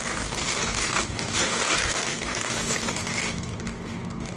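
Clear plastic wrap crinkling and crackling as fingers peel it off a bar of soap, dying down near the end.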